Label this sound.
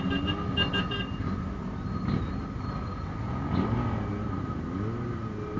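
motorcycle engine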